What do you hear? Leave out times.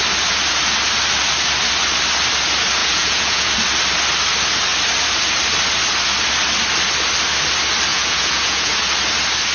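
Waterfall, a steady rushing hiss of falling water, unchanging in level.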